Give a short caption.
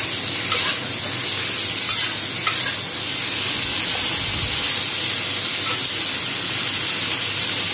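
Shrimp sizzling in hot oil in a wok while being stirred and tossed with a spatula, which clacks and scrapes against the pan every so often over a steady frying hiss.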